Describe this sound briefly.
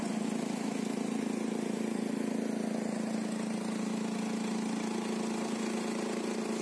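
Sonalika DI 35 tractor's diesel engine running steadily under load, belt-driving a crop thresher as stalks are fed in and chaff is blown out. The combined engine and thresher noise holds as a steady low drone with little change.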